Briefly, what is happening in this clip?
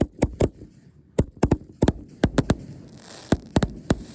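Fireworks going off.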